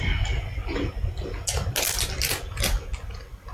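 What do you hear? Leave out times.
Crunching and chewing of Monster Munch, a puffed baked corn snack, in several bouts of crackling bites with short pauses between.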